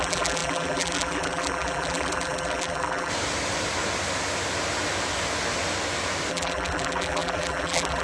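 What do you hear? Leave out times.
Steady low hum and rumble of a standing Amtrak Coast Starlight train at a station platform, with a few brief louder bumps.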